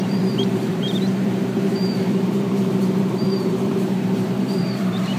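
Button quail chicks giving short, high peeps about once a second, over a steady low hum.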